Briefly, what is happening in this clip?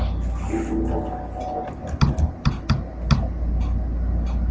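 Computer keys being pressed.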